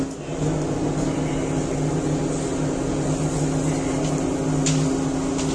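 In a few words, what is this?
machine hum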